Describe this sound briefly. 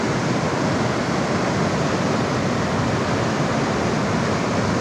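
Fast mountain river running over boulders in whitewater rapids: a steady, even rush of water with no breaks.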